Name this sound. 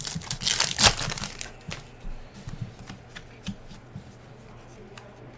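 card pack wrapper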